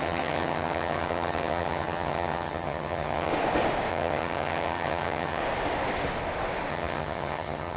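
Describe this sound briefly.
Passenger train running steadily on the rails.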